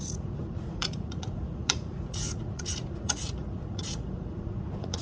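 Hand tool working on the metal linkage of a John Deere 2025R's auto throttle kit: a string of sharp clicks and short metallic scrapes, about eight in all, at an uneven pace.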